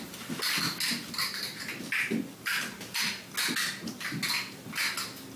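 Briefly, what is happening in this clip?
Kittens' paws and claws tapping and scrabbling on a hardwood floor as they run, jump and land: a steady stream of irregular sharp taps with a few louder thumps.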